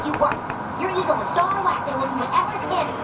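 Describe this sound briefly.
Muffled background speech from a television, with the light scratching of a pencil stroking across the drawing.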